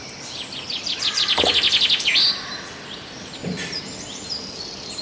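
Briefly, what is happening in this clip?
Several birds chirping and trilling.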